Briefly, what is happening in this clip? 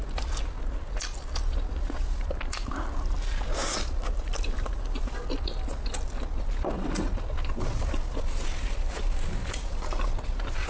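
Close-miked biting and chewing of a pan-fried vegetable pocket pie, with many short crisp crackles from the crust.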